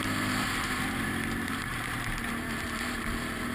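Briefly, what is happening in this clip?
Quad bike (ATV) engine running while riding a dirt trail, its pitch rising and falling several times as the throttle opens and closes. Occasional sharp clicks and knocks come through over the bumps.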